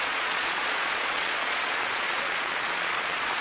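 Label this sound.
audience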